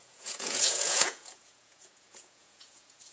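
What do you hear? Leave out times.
A cardboard box and hand tools shuffled across a cloth-covered surface.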